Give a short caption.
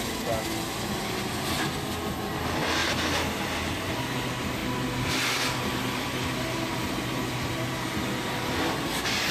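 Truckmount carpet-cleaning extraction wand (Saiger's Zipper wand) on hot-water extraction passes over commercial carpet, a steady vacuum hiss and hum.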